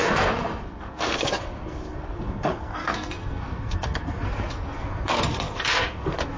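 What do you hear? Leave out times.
Scrap items being handled and dropped: a series of crashes and clatters at irregular intervals.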